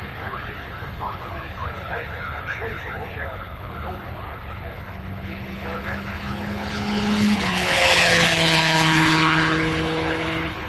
Unnamed Road, Derby, UK - British Motorcycle Grand Prix 2004 ... 125 warm up ...
British Motorcycle Grand Prix 2004 ... 125 warm up ... one point stereo mic to minidisk ...